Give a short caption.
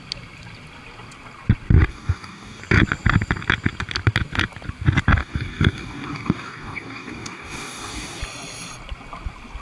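Underwater through a GoPro housing.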